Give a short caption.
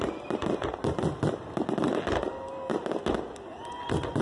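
Fireworks finale.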